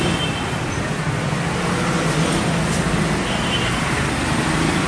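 Steady city street traffic noise with a low engine hum.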